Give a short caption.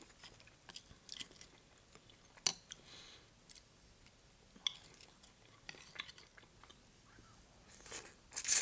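Close-up eating of glass noodles with chopsticks: scattered wet chewing and mouth clicks.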